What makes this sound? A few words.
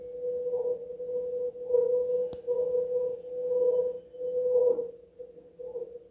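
meditation tone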